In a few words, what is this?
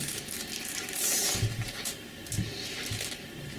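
plastic casing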